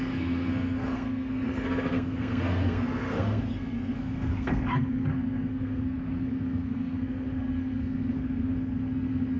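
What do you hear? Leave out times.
Passenger train running, heard from inside the carriage: a steady rumble with a constant low hum and occasional short clicks.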